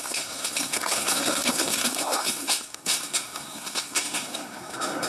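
Small bicycle ridden down a woodland dirt trail: tyres rolling over the dry forest floor, with a dense run of crackles and clicks from twigs and litter under the wheels and the bike rattling.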